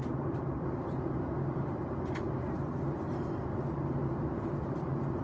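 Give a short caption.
Steady cabin noise inside a Boeing 737 MAX 8 airliner on descent: an even drone with a low hum from its CFM LEAP-1B turbofan engines and the rush of air along the fuselage.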